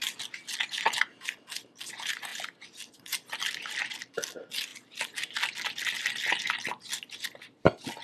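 A utensil stirring a wet, gritty marinade in a small metal bowl: quick, irregular scraping and clicking against the bowl, with a couple of louder knocks about seven and a half seconds in.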